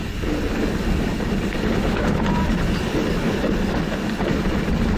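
Mountain bike rolling down a dirt trail: a steady tyre rumble with scattered sharp clicks and knocks as the bike rattles over rough ground.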